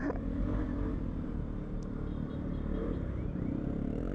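Vespa scooter engine running steadily at riding speed, with wind rush on the handlebar-mounted camera. Near the end an engine note rises and falls once.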